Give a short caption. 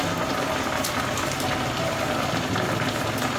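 Assorted meat sizzling and bubbling in its own juices in a stainless steel pot on the heat, no water added: a steady crackling hiss with small scattered pops over a low hum.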